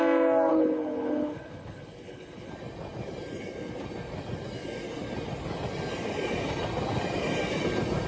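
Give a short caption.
GO Transit commuter train led by MP54 locomotive 662 passing at speed, with bilevel coaches behind.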